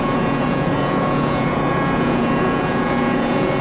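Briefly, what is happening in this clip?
Mori Seiki NL3000MC CNC lathe running, giving a steady machine hum of motors, pumps and fans made of many held tones, with a few brief swells of hiss.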